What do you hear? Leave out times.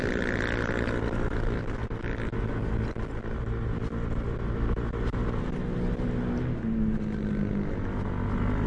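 Yamaha NMAX scooter's single-cylinder engine running while riding, its pitch rising several times as it accelerates and falling back as it eases off.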